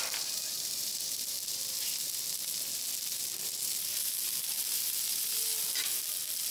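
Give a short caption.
Food sizzling on a flat steel teppanyaki griddle.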